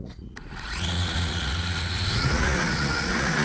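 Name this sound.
quadcopter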